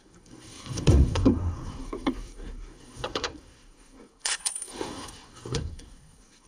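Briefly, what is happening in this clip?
Irregular knocks, clunks and rattles of metal furnace parts being handled as a gas furnace's black blower housing is worked loose and lifted out of the cabinet.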